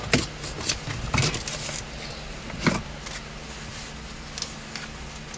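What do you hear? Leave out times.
Irregular clicks, snaps and light rattles of hard plastic trim and small metal parts being handled, as the shift boot and its chrome-trimmed plastic surround are worked around a Chevrolet Trax gear lever. A steady low hum runs underneath.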